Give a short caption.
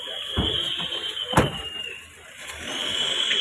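Car doors being slammed shut.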